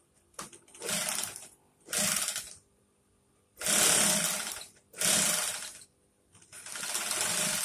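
Industrial sewing machine running in five short bursts of about a second each, stopping briefly between them, as the treadle is pressed and released to sew in short runs.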